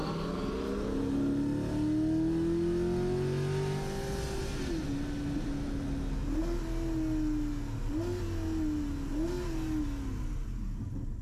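Twin-turbo C8 Corvette V8 under hard acceleration, its pitch dropping at a gear change and then climbing steadily. About four and a half seconds in, the revs fall away in four short blips as the dual-clutch gearbox downshifts under hard braking: the run is being aborted on a zero oil-pressure warning.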